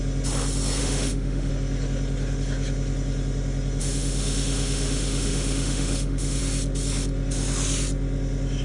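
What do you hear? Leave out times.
Airbrush spraying Reefer White acrylic paint onto a plastic model: a hiss of air and paint that stops and starts many times, with a few longer pauses, over a steady low hum.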